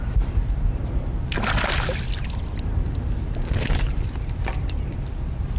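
Light splashing and trickling of water around a fishing kayak, in three short bursts about two seconds apart over a low steady rumble.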